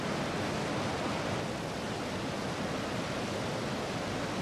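Steady rushing of white water pouring over a low waterfall and rapids.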